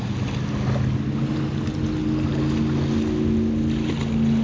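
Boat motor running steadily at low trolling speed, an even low hum.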